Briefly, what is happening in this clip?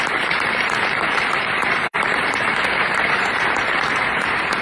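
Banquet audience applauding, with one person's claps sharp and close to the microphone over the crowd.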